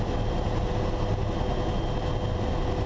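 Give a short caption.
Helicopter in flight heard from inside the cockpit: a steady, loud rumble of engine and rotor with thin steady whining tones over it.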